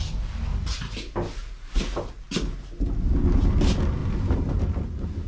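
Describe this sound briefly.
Footsteps and scattered clicks.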